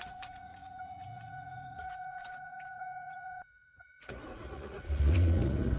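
Key turned to on with a few clicks, then a steady electric whine for about four seconds as the fuel pumps prime. Near the end the 2003 Mustang SVT Cobra's supercharged 4.6-litre V8 cranks briefly, catches and keeps running: its first start on a freshly installed MS3Pro standalone ECU with a base map.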